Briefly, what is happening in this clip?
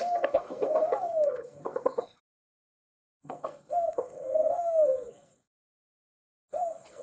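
Chickens clucking, heard in three short bursts separated by dead silence, each with a drawn-out call that rises and falls.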